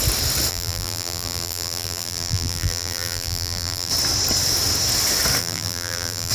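Steady high-pitched chorus of insects, with a low rumble and a few soft knocks underneath.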